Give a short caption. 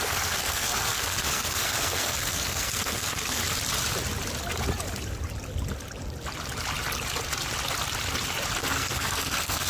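Many small fish thrashing and splashing in shallow water: a continuous watery spatter.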